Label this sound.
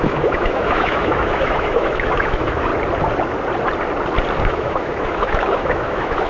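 stream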